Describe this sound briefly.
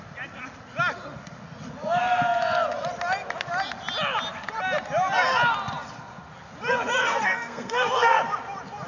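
Men shouting during a rugby match: several voices calling and yelling across the pitch, overlapping in bursts, with no clear words.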